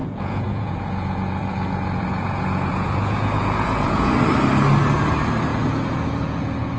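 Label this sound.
truck engine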